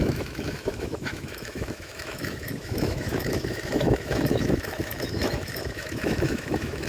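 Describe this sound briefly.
Bicycle ridden along a rough concrete path: an uneven low rumble from the tyres with irregular rattles and knocks.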